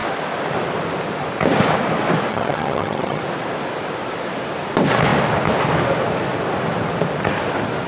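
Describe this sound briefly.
Aerial firework shells bursting in a display.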